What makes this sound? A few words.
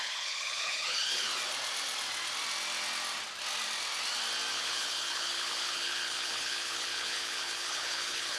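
motor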